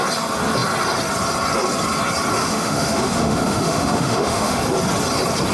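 Peppercorn A1 Pacific steam locomotive 60163 Tornado running at low speed, heard from its own footplate: a steady mix of steam hissing and running rumble, with steam billowing round the cab side.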